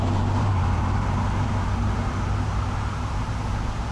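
Gusty wind from a hurricane's outer bands rushing and buffeting the microphone with a low rumble, easing a little toward the end.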